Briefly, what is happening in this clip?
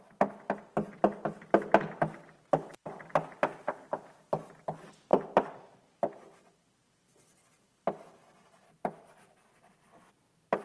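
Chalk writing on a blackboard.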